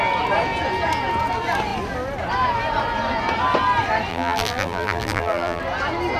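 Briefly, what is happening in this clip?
Many overlapping voices of softball players and spectators talking and calling out across the field, with a few long drawn-out calls.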